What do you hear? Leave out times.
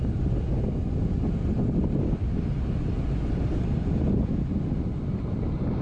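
Strong wind buffeting the microphone in a steady low rumble, with an engine running steadily underneath.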